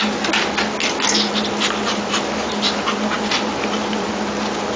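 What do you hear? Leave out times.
Black Shih Tzu puppies shuffling about on a blanket.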